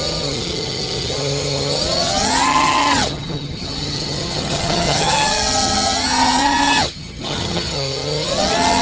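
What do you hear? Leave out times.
An FPV quadcopter's four 2207 Butterflight brushless motors whining as it flies.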